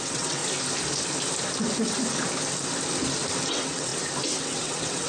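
Shower running steadily, water spraying and splashing onto a wet capuchin monkey in the tub, with a couple of brief sharp splashes about three and a half seconds in.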